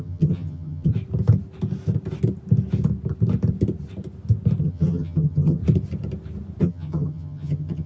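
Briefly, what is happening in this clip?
Typing on a laptop keyboard: quick, uneven key clicks.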